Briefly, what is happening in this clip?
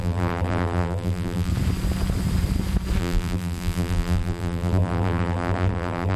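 Motors and propellers of a 450-size multirotor drone heard from its onboard camera: a loud, low, steady drone that shifts pitch slightly as the throttle changes, with wind buffeting the microphone.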